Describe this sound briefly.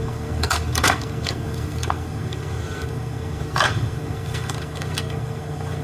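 Irregular light clicks and metal taps of hand tools and parts being handled during transmission removal.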